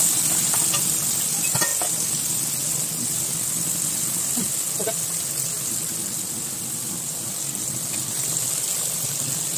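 Pieces of snakehead (varal) fish deep-frying in hot oil in a pan, a steady sizzle at an even level, with a single light knock about one and a half seconds in.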